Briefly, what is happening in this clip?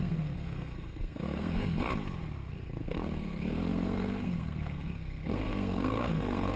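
Yamaha YZF250 four-stroke single-cylinder dirt bike engine being ridden hard, its revs rising and falling again and again under throttle and gear changes, with scattered knocks and clatter over rough ground.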